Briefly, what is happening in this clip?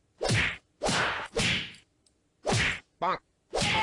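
A run of about six sharp whack-and-slap hits with a quick swish to each, separated by short silences, as a group beats someone lying on the ground.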